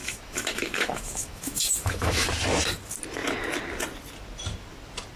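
Small clear plastic jars of round diamond-painting drills being handled and their screw lids opened and closed: a string of light plastic clicks, with a longer rustle about one and a half seconds in.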